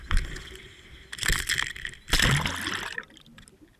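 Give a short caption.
A camera rig on a fishing line knocking against wet rocks and splashing into the sea.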